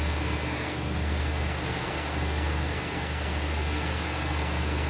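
Diesel engine of a stopped passenger train idling: a steady low rumble that swells and eases slowly.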